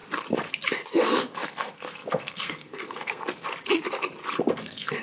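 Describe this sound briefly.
A person slurping and chewing chewy naengmyeon (Korean cold noodles) close to the microphone, with irregular wet mouth sounds throughout and a few louder slurps.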